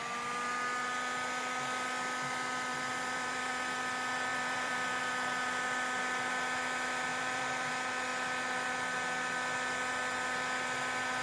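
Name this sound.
heat gun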